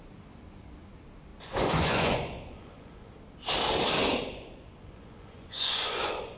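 Forceful karate breathing during the kata Seisan: three sharp, hissing exhalations about two seconds apart, each fading out, timed with the slow opening hand techniques.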